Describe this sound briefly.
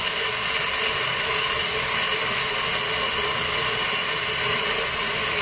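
Marinated chicken thighs sizzling steadily as they brown in a Cookeo multicooker's bowl, an even hiss.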